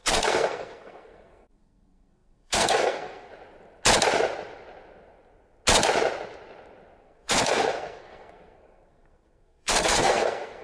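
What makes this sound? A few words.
rifle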